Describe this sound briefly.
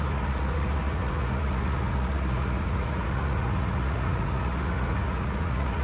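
Case IHC 844 XL tractor's four-cylinder diesel engine running steadily, heard from inside the cab.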